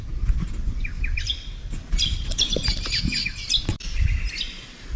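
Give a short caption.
Several birds chirping and calling in quick series of short, high notes, with some rapid trills.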